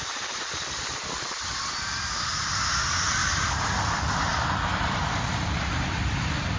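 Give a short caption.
An airliner's jet engines spooling up for takeoff.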